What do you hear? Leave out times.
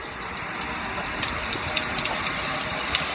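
Water spraying down onto a gas grill, splashing and running off its lid and control panel.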